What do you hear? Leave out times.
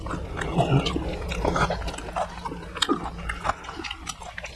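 Close-miked eating by hand: wet chewing and lip-smacking, with frequent short sharp clicks and crunches of crisp pani puri shells and soft food being eaten. A steady low hum sits underneath.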